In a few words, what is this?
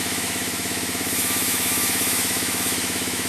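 bandsaw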